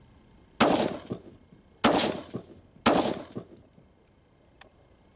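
AR-15 rifle fired three times in slow succession, about a second apart, each shot followed by a fading echo. A much fainter sharp crack comes about a second and a half after the last shot.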